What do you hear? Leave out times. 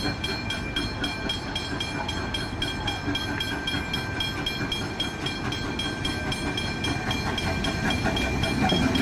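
Heritage carriages running behind a K class 2-8-0 steam locomotive, heard from on board as a steady loud rumble.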